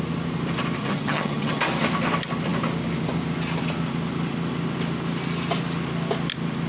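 An engine idling with a steady low hum. Over it come a few sharp clicks, about one to two seconds in and once near the end, as a large hand crimping tool is worked to crimp an aluminum connector onto the service wire.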